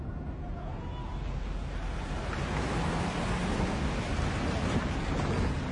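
Vehicles driving, a deep steady rumble of engine and road noise with a rushing sound that swells about one and a half seconds in.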